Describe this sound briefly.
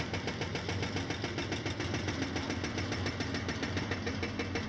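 Hydraulic breaker on a Hitachi ZX490LCH excavator, hammering concrete in a rapid, steady rhythm without a break, over the excavators' diesel engines running under load.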